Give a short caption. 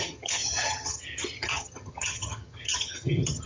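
A person chewing a crisp, deep-fried vegetable vada (lentil fritter): irregular crunches close to the microphone.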